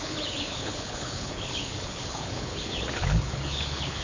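Tropical forest ambience: a steady high insect drone with short bird chirps recurring about once a second.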